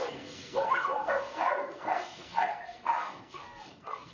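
Several shelter dogs barking over and over, the barks coming about every half second and overlapping at different pitches, easing off a little near the end.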